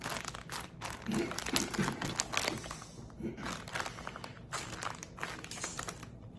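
Plastic zip-top bag crinkling irregularly as hands press the air out of it and pinch its zipper seal shut.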